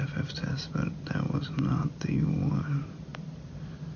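A man speaking quietly in a low, mumbled, half-whispered voice for about three seconds, over a steady low hum. A single faint click follows near the end.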